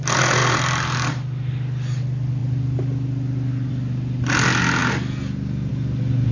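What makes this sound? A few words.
power tool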